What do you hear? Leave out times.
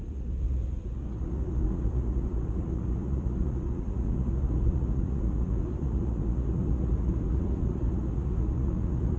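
Toyota Camry Hybrid on the move.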